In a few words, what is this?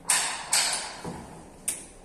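knocking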